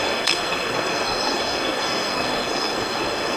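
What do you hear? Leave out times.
Steady rush of a rocky river's current.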